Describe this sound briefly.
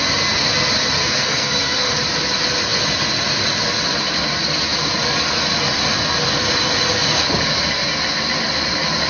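Sawmill band saw running and cutting lengthwise through a long wooden slab as it is pushed through by hand: a steady, loud machine noise with a strong high hiss.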